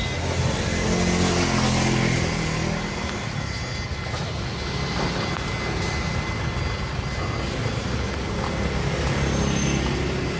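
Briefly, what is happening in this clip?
Street traffic: the engines of cars and motor scooters passing close by over a dump truck's engine running.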